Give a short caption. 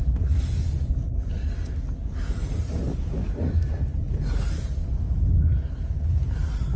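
Steady low rumble of a full-size SUV's engine and tyres heard inside the cabin while it creeps through deep snow.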